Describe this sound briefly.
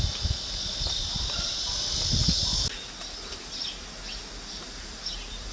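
Steady high chirring of insects.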